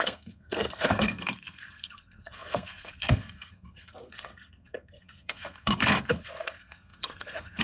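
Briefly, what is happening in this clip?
Plastic sport stacking cups and their plastic wrapping being handled during unpacking: irregular crinkling, scraping and tearing with sharp clicks and clacks of plastic cups, in bursts with short pauses.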